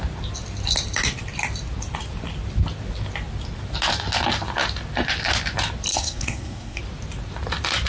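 A kitten crunching dry kibble, faint, in several short bouts of quick crunches with pauses between them.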